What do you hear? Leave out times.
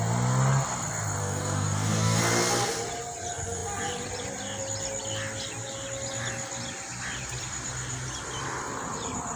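Rural field ambience: a steady high-pitched insect drone, with faint animal calls now and then.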